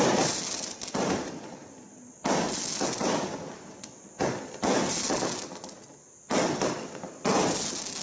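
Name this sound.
firework cake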